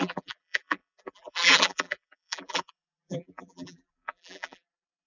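Handling noise close to the microphone: a run of clicks, taps and scrapes, with a longer rustle about one and a half seconds in, stopping abruptly about five seconds in.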